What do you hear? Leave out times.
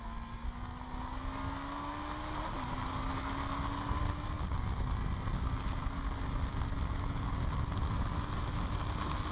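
Formula BMW single-seater race car at speed, recorded onboard.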